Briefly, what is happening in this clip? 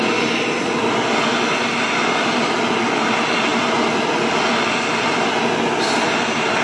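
Gas torch flame burning with a steady rushing hiss as it is swept over pine boards, scorching the wood.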